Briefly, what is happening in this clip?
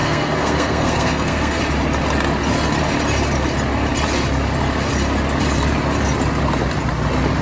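ATV (quad bike) engines running steadily as the bikes ride along a bumpy dirt trail, with a rough rumble and noise that do not let up.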